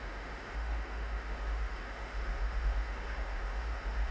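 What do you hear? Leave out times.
Rushing mountain stream running over rocks, a steady wash of water noise, with gusts of wind rumbling on the microphone.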